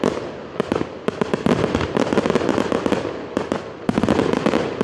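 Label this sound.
fireworks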